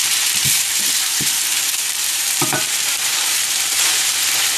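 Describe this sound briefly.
Pancake batter frying in olive oil in a pan, a steady sizzle, with a few short knocks of plastic spatulas against the pan.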